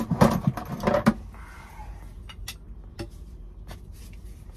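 Handling noises as a copper press elbow is fetched from among plumbing fittings: clattering and sharp knocks for about the first second, then scattered light clicks and taps.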